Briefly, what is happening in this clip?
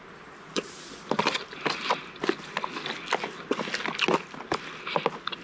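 Person eating: chewing a mouthful of food, with irregular soft crunches and clicks.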